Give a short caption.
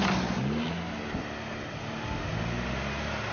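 Off-road SUV engines revving up and down in repeated pulls as the vehicles crawl over rough ground.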